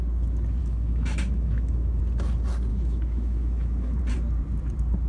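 Broad bean pods being picked up from a wooden table and laid on a metal grill rack: about four short knocks and rustles of handling over a steady low rumble.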